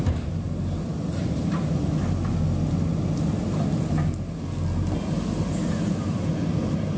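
JCB 3DX backhoe loader's diesel engine running steadily under load as the backhoe arm digs and lifts a bucket of soil and stones, with a few faint knocks from the bucket and rocks.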